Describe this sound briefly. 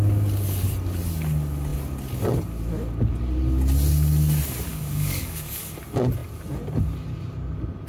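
Jeep Gladiator's engine heard from inside the cab while driving an off-road trail, its pitch rising and falling with the throttle. About eight sharp clicks or knocks cut in at irregular intervals.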